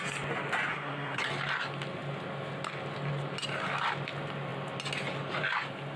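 Flat metal spatula stirring and scraping chunks of fried vegetables through a wet, milky sauce in a non-stick pan: irregular scrapes and squelching strokes, over a steady low hum.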